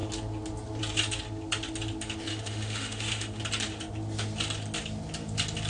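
Sustained low chord tones with rapid, irregular clicking over them, the chord shifting lower about halfway through. This is a tense backing track rather than anything done on screen.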